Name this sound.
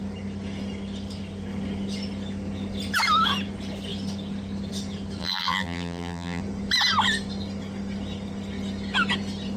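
parrot chick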